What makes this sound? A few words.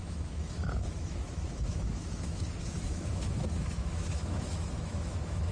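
bison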